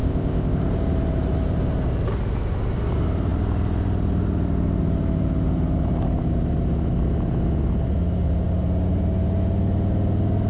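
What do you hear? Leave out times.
Vehicle engine running under way, its pitch rising and falling as it speeds up and slows, over a steady rush of wind and road noise.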